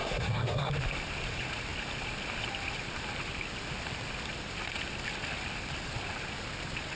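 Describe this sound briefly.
Water washing past the hull of a Hobie Tandem Island sailing kayak under way, a steady faint hiss of water and wind.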